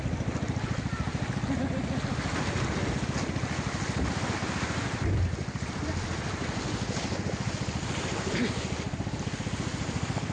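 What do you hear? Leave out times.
Outrigger bangka boat's engine chugging steadily with a fast, even beat, over the wash of small waves on shore rocks.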